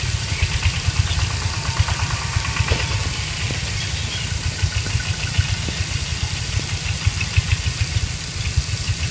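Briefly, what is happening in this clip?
Diesel engine of a ploughing tractor running steadily and faintly at a distance, with an even low chugging.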